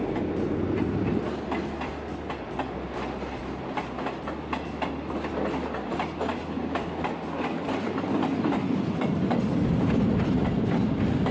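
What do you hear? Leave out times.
Freight train of State Railway of Thailand container flat wagons rolling past at steady speed, wheels clattering over the rail joints in a continuous clickety-clack over a low rumble.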